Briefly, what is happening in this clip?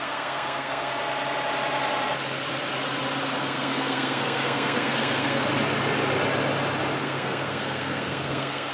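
A line of heavy tow trucks driving slowly past close by, their diesel engines running.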